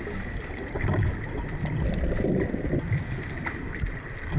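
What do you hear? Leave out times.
Underwater sound picked up by a diving action camera: muffled water movement and bubbling, with scattered small clicks and a faint steady high tone.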